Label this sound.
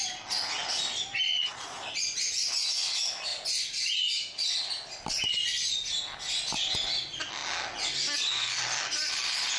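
parrot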